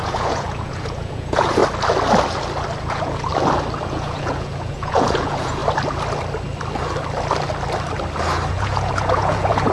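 Water splashing in irregular bursts as a person swims with arm strokes, the loudest splashes about one and a half and four and a half seconds in.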